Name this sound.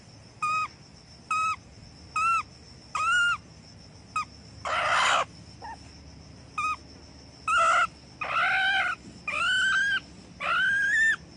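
ferret-badger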